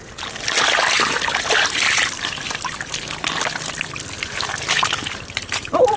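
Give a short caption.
Wet mud squelching and sloshing with muddy water as hands dig through it.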